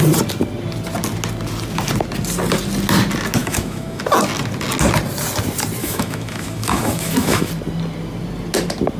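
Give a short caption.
Cardboard box and plastic packaging being handled while unboxing: scattered knocks and thuds of the cardboard.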